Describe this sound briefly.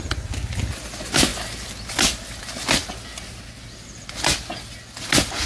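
Machete chopping at a branch in undergrowth: five sharp chops, unevenly spaced.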